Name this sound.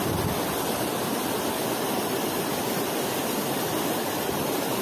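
waterfall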